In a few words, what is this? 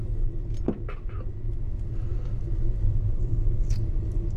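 rumble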